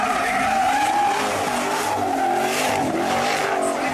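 A car spinning donuts, its tires squealing over the running engine, the squeal wavering up and down in pitch.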